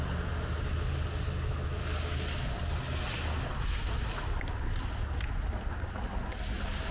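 Steady low rumble of wind buffeting the microphone, with a few faint clicks scattered through it.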